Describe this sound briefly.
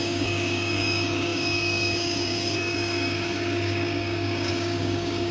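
Table saw running with a steady hum while ripping a glued-up panel of laminated plywood (formply) strips.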